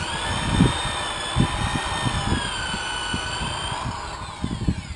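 Electric polisher with a foam pad starting up and running with a steady motor whine as it buffs wax on a painted boat hull. About four seconds in it is switched off and its whine falls in pitch as it winds down.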